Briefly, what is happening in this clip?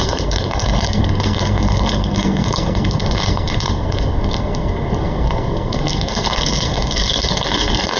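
Plastic wrapping of a trading-card booster pack crinkling and tearing as it is opened by hand.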